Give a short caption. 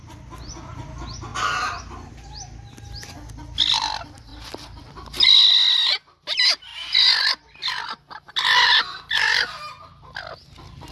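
Chickens clucking and squawking.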